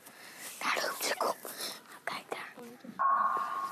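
Breathy whispering, then about three seconds in a sudden loud swell with a single steady high tone that holds on.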